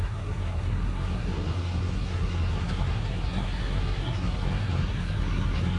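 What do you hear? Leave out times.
Heavily loaded Dongfeng log truck's diesel engine running at low revs as the truck crawls along a rough dirt track, its pitch shifting a few times.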